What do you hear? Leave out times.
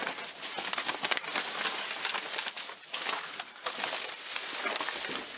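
Rummaging by hand through a dumpster's discarded contents: plastic and packaging rustling and crackling, with small items knocking and clattering.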